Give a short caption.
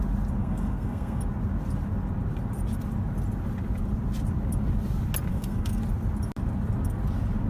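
Steady low road and engine rumble heard inside a moving car's cabin, with light scattered rattling and jingling clicks.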